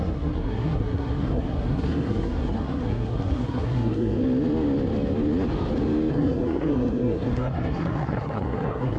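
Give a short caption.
Dirt bike engine running as the bike is ridden over a rough dirt track, its pitch rising and falling repeatedly as the throttle is opened and eased off.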